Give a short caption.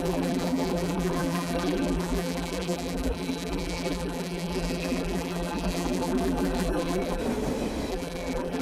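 Freight cars of a mixed manifest train (tank cars, covered hoppers and boxcars) rolling past at close range: a steady rumble of steel wheels on the rails, swelling and easing as the cars go by.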